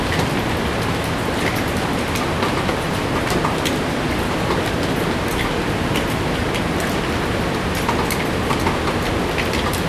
貨櫃屋辦公室, 埔里鎮桃米里 - Dogs barking
Dogs barking, raindrop
Zoom H2n MS+XY
Nantou County, Puli Township, 桃米巷55-5號, March 2016